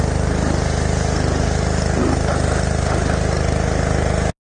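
Pressure washer running steadily, its small engine droning under the hiss of the water jet spraying a car's removed floor carpet. The sound cuts off abruptly near the end.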